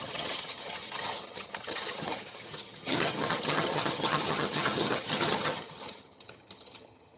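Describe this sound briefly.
Paper bag of fries being handled as piri piri spice mix is tipped in from a sachet, with soft rustles and small taps.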